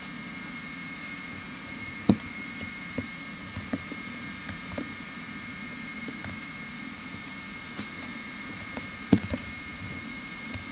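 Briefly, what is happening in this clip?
Steady electrical hum with a faint high-pitched whine, broken by a few sharp knocks and clicks.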